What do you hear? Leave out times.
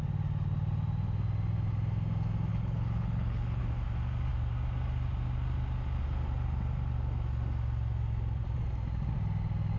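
Triumph motorcycle engine running while riding, with wind noise on a chest-mounted microphone. The low engine note shifts up and down a few times.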